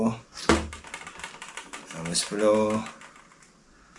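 A man's voice briefly at the start and again near three seconds in, with a sharp knock just before one second and a run of small, quick clicks in between, like small hard objects being handled on a table.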